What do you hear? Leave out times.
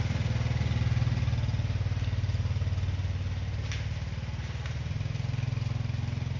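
Small motorbike engine running as the rider pulls away.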